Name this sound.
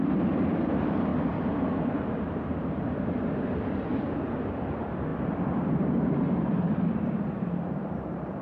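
jet aircraft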